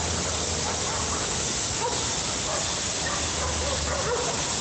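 Dogs barking, a few faint scattered barks over a steady hiss.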